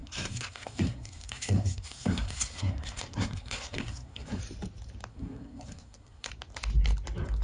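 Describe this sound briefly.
Folded origami paper crinkling and rustling as fingers press and tuck the points of an assembled paper star, with many small crackles and taps.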